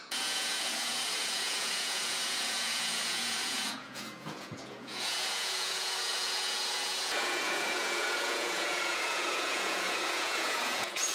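Cordless drill boring into the wall of a steel rectangular tube, the motor running steadily under load. The drill stops briefly about three and a half seconds in, then drills again until near the end.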